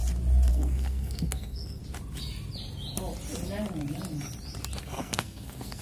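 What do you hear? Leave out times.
Plastic shipping mailer bag crinkling and tearing as it is opened by hand, in a scattered run of short sharp crackles.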